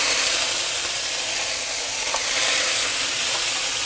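Halved cherry tomatoes sizzling in hot olive oil, a steady loud hiss that starts as they hit the pan and eases only slightly.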